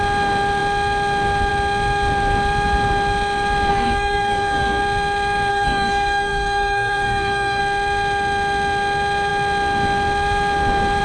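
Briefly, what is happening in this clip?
Electric motor and propeller of an RC flying wing running with a steady whine at one unchanging pitch, heard from a camera mounted on the plane, with wind rushing over the microphone.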